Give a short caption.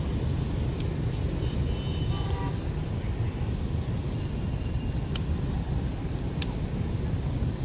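Feathered shuttlecock being kicked back and forth in a đá cầu rally.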